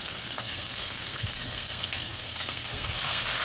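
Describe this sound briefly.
Sliced onions sizzling in oil in a cast iron skillet while being turned with tongs, with a few light clicks against the pan.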